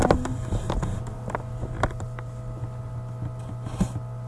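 Handling noise as the camera is moved: a loud knock just after the start, then scattered lighter knocks and rubs, over a steady low electrical hum.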